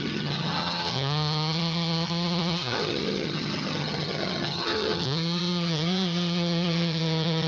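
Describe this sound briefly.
Two-stroke chainsaw cutting into the base of a large teak trunk to fell it. The engine runs at high speed, its pitch dipping again and again as the chain bites into the wood and recovering as it eases off.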